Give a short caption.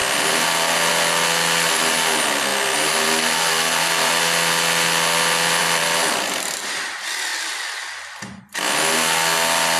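Handheld electric angle grinder cutting into ceramic floor tile: after two short bursts of noise, it runs loud and continuous with a high whine, its motor pitch sagging and recovering as the blade is pressed into the tile.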